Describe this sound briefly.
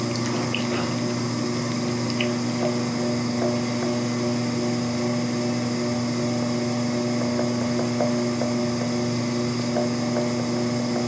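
Electric pottery wheel's motor running at high speed with a steady hum, loaded by a lump of wet clay being centered.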